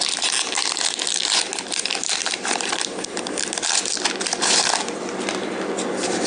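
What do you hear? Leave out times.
Foil wrapper of a Pokémon trading card booster pack being torn open and crinkled by hand.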